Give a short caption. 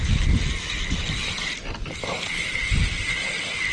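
Spinning reel being cranked.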